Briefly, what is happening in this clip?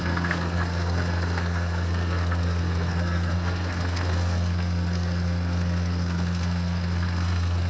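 Heavy diesel engine of farm machinery running steadily at a constant speed, a low even drone.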